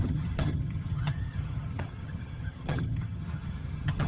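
Aerial firework shells bursting: a string of sharp bangs about once a second, two of them close together near the end, over a low rumble.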